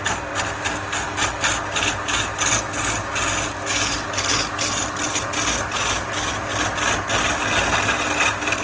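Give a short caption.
Wood lathe motor running steadily while a hand-held turning tool cuts into a spinning wooden cylinder.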